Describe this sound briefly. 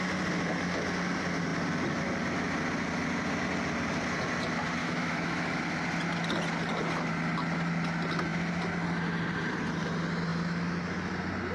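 Heavy diesel engine of a crawler tractor running steadily under load as its blade pushes a loaded log truck uphill; a loud, deep, continuous drone.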